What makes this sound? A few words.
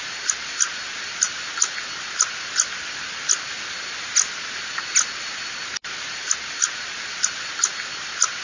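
bat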